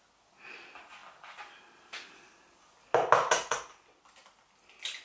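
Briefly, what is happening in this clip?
Eggs tapped against the rim of a mixing bowl and cracked open.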